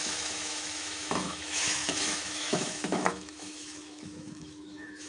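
Vermicelli and water sizzling in a hot pan, the hiss dying down, with a steel ladle stirring and scraping against the pan a few times in the middle.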